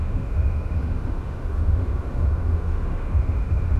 Mladinska, Maribor, Slovenia - late night october cricket, radio